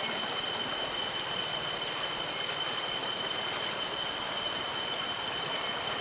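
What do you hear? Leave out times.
Shallow river rushing over stones and snags in an even, steady wash.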